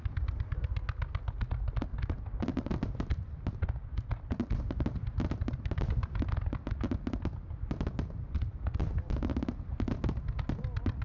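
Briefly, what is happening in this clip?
Starmine fireworks barrage.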